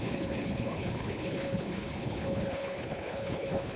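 Steady aircraft engine drone with a constant whine over a wash of noise, holding level with no rise or fall.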